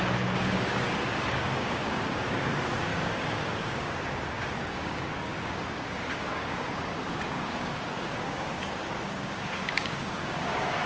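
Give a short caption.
City street ambience: a steady wash of traffic noise.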